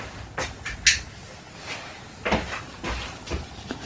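Gloved hands handling raw prawns in a stainless steel bowl: a few faint, short rustles and clicks, the sharpest about a second in.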